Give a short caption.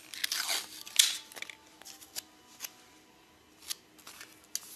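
Adhesive tape and an IV dressing being peeled, handled and pressed down over a cannula on the forearm: scattered small clicks and rustles.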